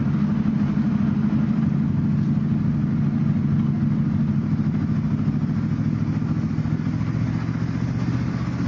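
Car engine running steadily while the car drives along, with road and wind noise. The engine's pitch rises slightly near the end.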